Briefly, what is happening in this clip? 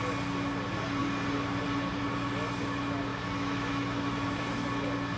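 Steady engine drone, like running vehicles or a generator: several constant tones that hold throughout.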